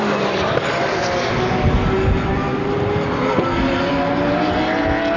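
GT3 race car engines running at full throttle, several cars' notes overlapping; in the second half one engine's note climbs steadily as it accelerates out of the corner.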